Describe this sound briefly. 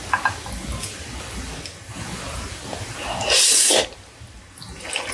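Close-miked eating of Indomie Mi Goreng noodles.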